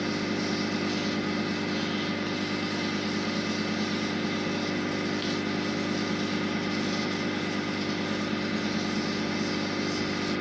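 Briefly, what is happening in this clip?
Wood lathe motor running at steady speed, with 400-grit abrasive paper hissing against a pen blank's super glue finish as it spins.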